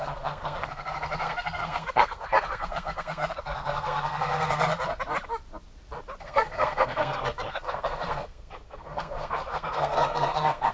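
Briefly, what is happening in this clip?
Geese honking, with many calls overlapping in a dense chorus. In the later part it breaks up into shorter, separate honks.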